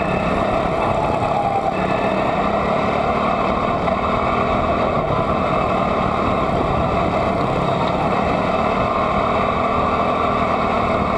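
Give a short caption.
Quarter midget's Honda single-cylinder four-stroke engine running steadily at low speed, with the engines of the cars packed around it. The pitch wavers slightly, and the sound is steady and loud throughout.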